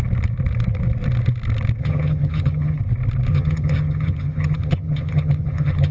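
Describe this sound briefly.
Steady rumble of a vehicle moving at an even speed: engine and road or wind noise that holds level throughout, with no revving or gear changes.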